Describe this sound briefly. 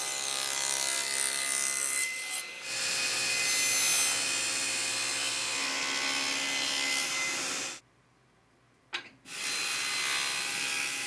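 Woodworking machines working thermally modified ash.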